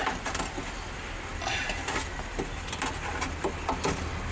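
Scattered light clicks and knocks of metal parts being handled under a truck, with a few sharper knocks about two and a half to three and a half seconds in, over a low steady hum.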